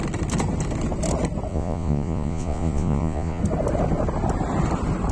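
Wind buffeting the microphone on a moving e-bike: a steady, heavy rumble with scattered small clicks and rattles.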